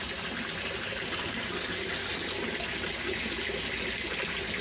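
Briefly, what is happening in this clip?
Garden wall fountain, water falling in thin streams from a ledge and splashing steadily.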